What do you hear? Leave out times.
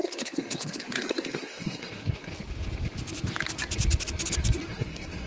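Aerosol spray paint can hissing in several short bursts.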